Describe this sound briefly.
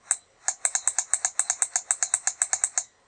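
Computer keyboard key tapped over and over, stepping a graphing-calculator trace cursor back along the curve.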